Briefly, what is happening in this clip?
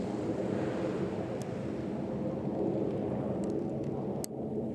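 Jet noise from a USAF F-15 fighter's twin turbofan engines as it manoeuvres overhead.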